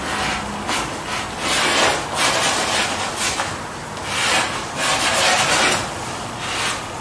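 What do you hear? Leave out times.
Soft pastel stick scratching and rubbing across sanded pastel paper in a run of uneven back-and-forth strokes as colour is laid down.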